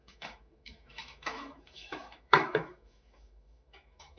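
Handling noise from a lamp cord and its plug: a few scattered clicks and knocks, the loudest a sharp knock about two and a half seconds in.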